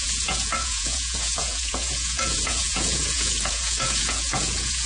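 Strips of ginger sizzling in hot oil in a nonstick pan: a steady frying hiss with scattered small pops. A wooden spatula stirring them scrapes and taps against the pan.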